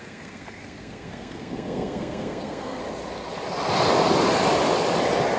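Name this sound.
sea waves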